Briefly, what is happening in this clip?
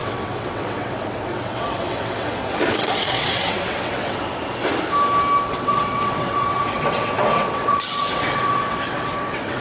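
Car assembly line at work.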